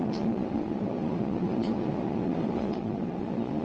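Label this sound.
tram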